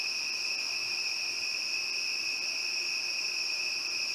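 Crickets trilling in a steady night chorus: an unbroken, high-pitched hum at two pitches.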